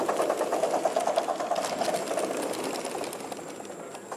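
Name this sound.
model locomotive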